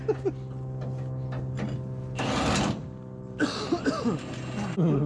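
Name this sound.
motor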